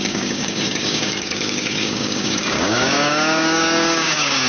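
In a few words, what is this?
brush cutter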